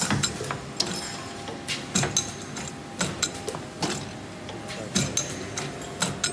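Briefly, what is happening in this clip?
Automatic LED bulb glue-dispensing machine running: its rotary indexing table and actuators give a busy run of irregular mechanical clicks and clacks.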